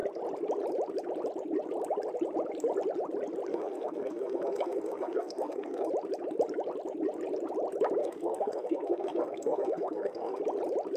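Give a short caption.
Aquarium air bubbles bubbling steadily, a dense run of tiny pops with no break.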